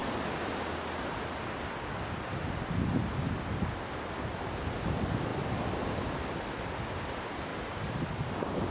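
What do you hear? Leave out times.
Sea surf on a sandy beach: waves breaking and washing up the shore.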